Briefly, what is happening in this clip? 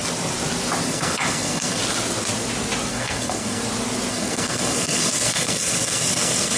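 Onions and small pieces of pork belly sizzling in butter in a pan while being stirred, with a few clicks of the utensil against the pan.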